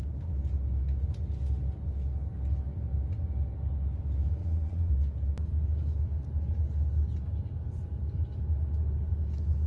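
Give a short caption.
Steady low rumble inside the passenger car of an ICE high-speed train running at speed, with a few faint clicks now and then.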